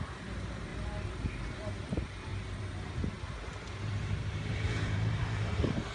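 Steady low hum of a car idling in stopped traffic, heard from inside the cabin, swelling a little near the end, with a couple of short low knocks.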